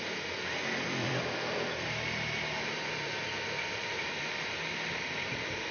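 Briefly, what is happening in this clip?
Small electric motors and gearing of a remote-control excavator whirring and grinding as it works.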